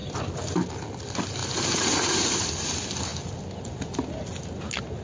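Scattered clicks and crackles of fresh red dates being pulled off their strands by hand, with one sharp click about a second in and a few lighter ones near the end. A rush of noise swells and fades around the middle.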